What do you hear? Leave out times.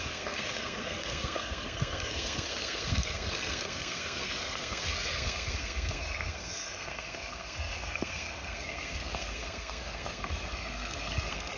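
Chicken pieces frying in oil in an aluminium pot over a wood fire.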